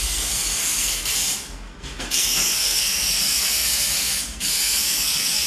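Aerosol can of spray adhesive hissing as glue is sprayed onto carpet, in long bursts with short breaks, cutting off near the end.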